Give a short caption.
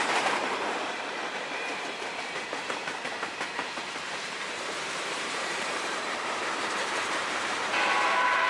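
Freight train rolling past, its wheels clicking over the rail joints.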